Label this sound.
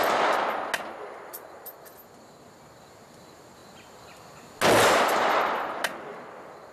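rifle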